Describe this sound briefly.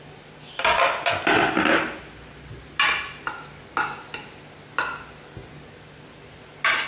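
Metal fork clinking and scraping against a small stainless steel saucepan while onions are mixed into and fluffed through couscous. The clinks are sharp and irregular.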